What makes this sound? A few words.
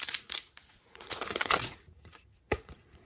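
card pack wrapper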